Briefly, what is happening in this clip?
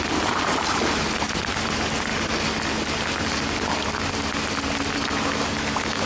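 Rain falling on the water surface: a steady soft hiss dotted with small scattered drop ticks.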